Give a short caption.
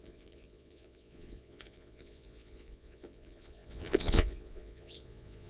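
Small birds feeding at a plastic feeder of black sunflower seeds: scattered taps and rustles of seeds being picked over, with wing flutters.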